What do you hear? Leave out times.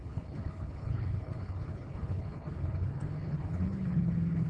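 Rear-loading garbage truck's diesel engine running steadily as its hydraulic bin lifter works.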